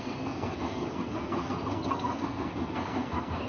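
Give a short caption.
G gauge garden railway train running along the track, its wheels clicking over the rails with a steady low hum, growing somewhat louder as it comes closer.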